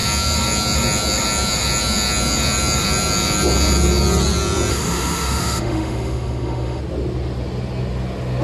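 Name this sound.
hair clippers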